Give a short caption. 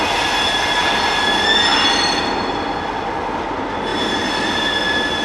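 Steel wheels of slowly rolling freight cars squealing against the rail: a steady high-pitched squeal that shifts pitch and strength a few times, over a low rolling rumble.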